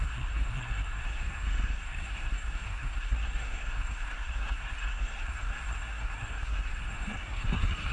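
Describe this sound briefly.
Boeing 737-800's CFM56 jet engines at takeoff power: a steady, heavy roar with a deep rumble that slowly fades as the airliner moves away.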